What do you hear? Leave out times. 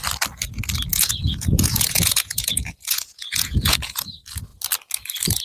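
Close-up handling of a small plastic pack of fishing-float adapters and the tiny adapter parts: an irregular run of sharp plastic clicks and rattles with dull knocks, with short pauses.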